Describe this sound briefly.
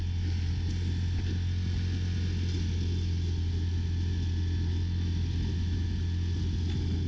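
Yamaha Grizzly ATV's single-cylinder engine running at a steady speed while riding across a frozen lake.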